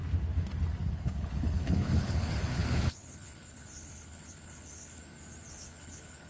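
Turbocharged 5.3 L LS V8 of a 1998 Chevy pickup idling, a steady low rumble. About three seconds in it cuts suddenly to a much quieter, thinner sound with a faint steady high whine.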